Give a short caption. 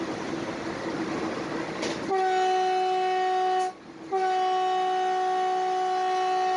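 Steady running noise of a train rolling slowly with a steady hum.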